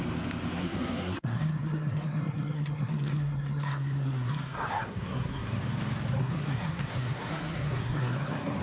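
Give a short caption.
Motor vehicle engines running close by, with traffic passing on the road.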